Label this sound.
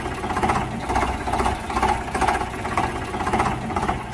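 tractor engine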